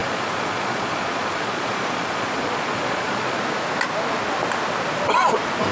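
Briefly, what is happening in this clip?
Steady rushing of a river or stream.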